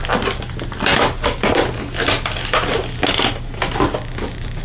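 Plastic action figures being handled on a tabletop: an irregular run of short clicks, taps and rustles as parts are picked up and moved.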